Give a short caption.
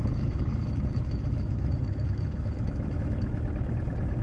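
Cessna 182's SMA SR305 Jet-A diesel engine running at low power, heard from inside the cabin, as the aircraft rolls out on the runway after landing.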